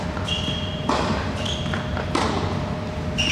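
Sharp thuds of a tennis ball being struck and bouncing, echoing in a large indoor hall, mixed with short high squeaks of tennis shoes on the hard court surface, the longest squeak near the end.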